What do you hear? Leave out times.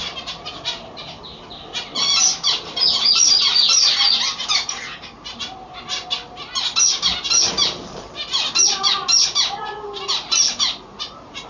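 Zebra finches bathing in a clay water bowl.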